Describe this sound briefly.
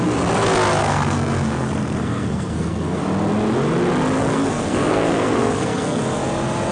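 Motorcycle engines in a large group ride, heard at a rider's helmet: the rider's own Honda CBR600F and the bikes around it running, with revs rising and falling.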